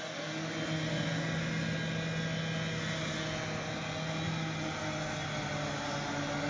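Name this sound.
diesel locomotive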